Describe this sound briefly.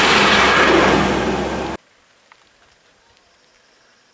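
Bus engines.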